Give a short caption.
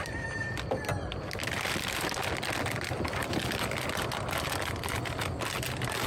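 Plastic packaging bag crinkling and rustling as it is cut open and unwrapped by hand, in irregular crackles.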